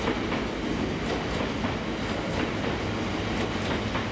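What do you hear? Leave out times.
Diesel train running through the station close by, its wheels clicking steadily over the rail joints over the low, steady hum of its engine.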